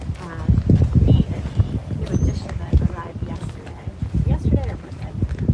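Footsteps on gravel, with irregular low thumps.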